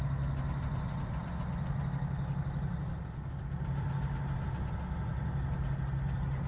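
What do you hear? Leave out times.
Caterpillar diesel engine of a 1986 Ford LTL 9000 truck running steadily under way, heard from inside the cab.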